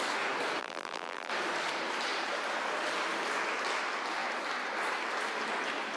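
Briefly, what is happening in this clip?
Congregation applauding.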